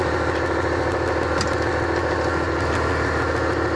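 Compressor running steadily, a constant machine drone.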